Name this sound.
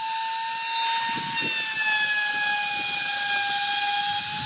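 router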